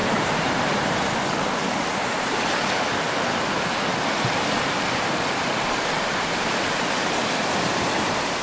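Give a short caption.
Ocean surf breaking on a beach: a continuous dense wash of waves with no clear gaps between breakers, swelling slightly in loudness now and then.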